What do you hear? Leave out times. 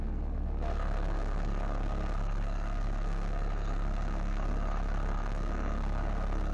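MTZ-80 tractor's four-cylinder D-240 diesel engine running steadily, heard from inside the cab.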